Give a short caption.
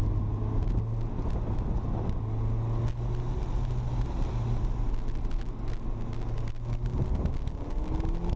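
Mercedes-AMG CLA45's turbocharged 2.0-litre four-cylinder engine heard from inside the cabin while driven hard, its pitch rising under acceleration and falling off again several times over a steady low drone.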